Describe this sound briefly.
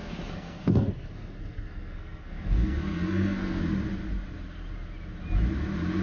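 Freshly rebuilt BMW N52 inline-six running at idle.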